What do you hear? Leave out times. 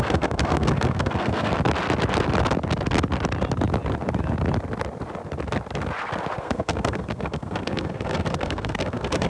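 Heavy wind buffeting the microphone over a steady low rumble.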